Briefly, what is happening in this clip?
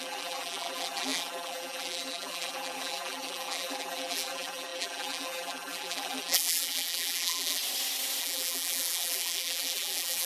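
Steady din of a row of CNC machining centres running: a constant hum with several steady tones over a hiss.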